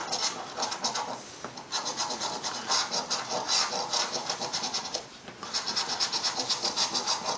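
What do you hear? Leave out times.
A coin scraping the coating off a lottery scratch-off ticket.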